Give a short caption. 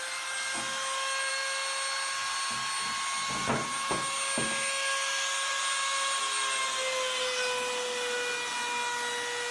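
Handheld trim router running with a steady high whine, its pitch sagging and recovering slightly as the roman ogee bit cuts a profile along the edges of hardwood boards.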